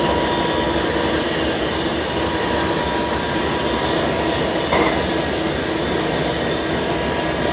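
BNSF diesel-electric locomotives idling: a steady engine rumble with a constant hum, and one short sharp sound about four and a half seconds in.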